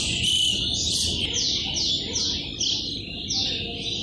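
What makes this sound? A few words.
bird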